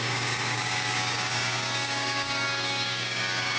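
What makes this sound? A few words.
spindle moulder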